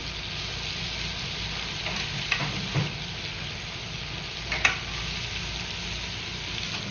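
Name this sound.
cooking pot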